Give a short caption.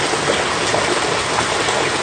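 Heavy rain falling steadily during a hailstorm.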